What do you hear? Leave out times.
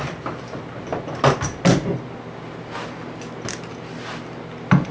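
Scattered clicks and knocks of tools being handled on a workbench: a cordless drill being set down and a metal bar clamp being fitted to a wooden drilling jig. The knocks come singly and irregularly.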